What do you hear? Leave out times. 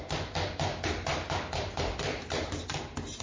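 Metal spatula blades chopping fast and repeatedly on the steel plate of a rolled-ice-cream cold plate, working cucumber into the freezing cream base: a steady, rapid clatter of taps.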